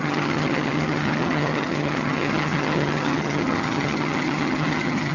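Miniature steam locomotive running along the track with its train: a steady, noisy running sound.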